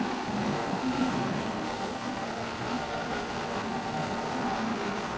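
Narrow-gauge steam train running along the track, heard from an open passenger car: a steady, even rolling noise of the wheels and cars.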